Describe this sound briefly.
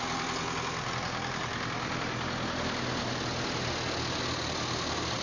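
Vintage tractors driving past one after another, their engines running steadily at low road speed.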